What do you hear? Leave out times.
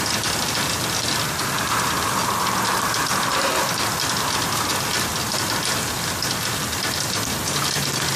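Rain falling steadily, with drops pattering in quick, irregular clicks close by.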